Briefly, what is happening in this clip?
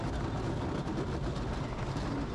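Wooden roller coaster train running at speed along its wooden track: a steady, loud rumble and clatter of the wheels on the rails.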